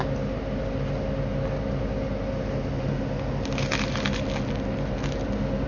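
Bite into a crusty bánh mì baguette about three and a half seconds in, a short cluster of crisp crunches, with quieter chewing clicks before it. A steady low hum runs underneath throughout.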